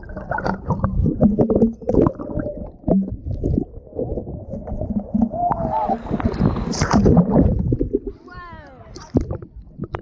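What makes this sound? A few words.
ocean waves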